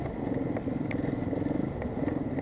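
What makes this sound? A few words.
motorcycle engine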